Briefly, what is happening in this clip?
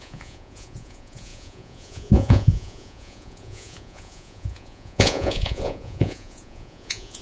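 Hand-sewing handling noises: a few short knocks and rustles of thread, fabric and tools being handled.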